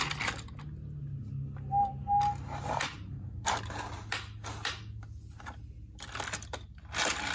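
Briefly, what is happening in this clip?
A toy train engine being pushed by hand over plastic toy track and a turntable: irregular rattling and clicking of wheels and plastic parts.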